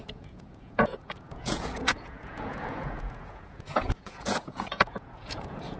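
Scattered sharp clicks, taps and clunks of a metal funnel and gloved hands being handled at a tractor engine's oil filler, over a steady background noise. The loudest knocks come about half a second in and around three and a half and four and a half seconds in.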